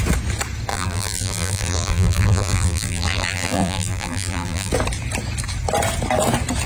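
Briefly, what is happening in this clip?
Golden snub-nosed monkey rummaging through chopped fruit and vegetables in a stainless steel tray: irregular clicks, taps and rustles of food pieces shifting against the metal, over a low steady rumble.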